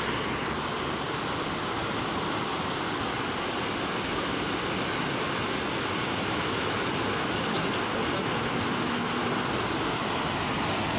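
Steady rushing of fast brown floodwater churning through a concrete river channel.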